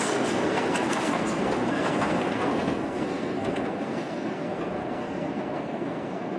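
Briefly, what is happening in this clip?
Bombardier R62A subway train running out along an elevated steel structure, its wheels clacking over the rail joints. The noise is loud and steady for most of the time.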